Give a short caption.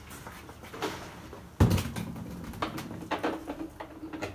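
Knocks, clicks and light clatter of hands working on a dirt bike on its stand.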